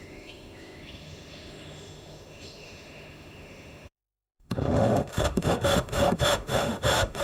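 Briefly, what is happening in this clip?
A songbird sings a short, high phrase.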